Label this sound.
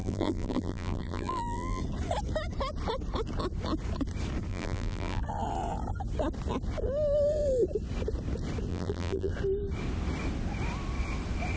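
woman's voice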